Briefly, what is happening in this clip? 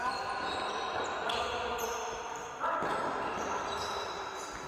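Futsal ball being kicked and bouncing on a sports-hall floor, with sharp hits ringing out in the hall's echo, and players calling out to one another.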